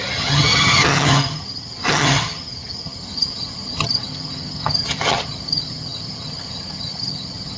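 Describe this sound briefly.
Knocks and thuds of wood being worked by hand on a plank outhouse frame, with three louder bangs.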